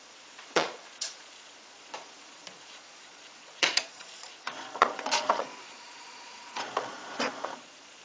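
Sony CDP-C345 five-disc CD changer's disc-exchange mechanism at work: a few sharp clicks, then a button click about three and a half seconds in, followed by a run of clacks and short motor whirrs as it moves from disc 4 to disc 5.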